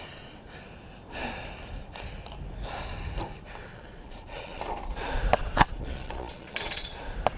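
A man breathing hard and gasping close to the microphone as he strains at rigging work up a mast. In the second half come several sharp clicks and knocks of metal hardware being handled, the loudest about five and a half seconds in.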